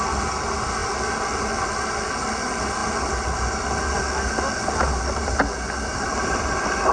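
Wind buffeting the microphone over a steady hiss of tyres on a rain-soaked road while riding in the rain. A few light ticks come in the second half.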